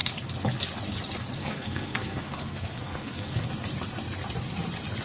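Potato cutlets (aloo tikki) shallow-frying in hot oil: a steady sizzle with many small crackling pops, as the cutlets brown to golden.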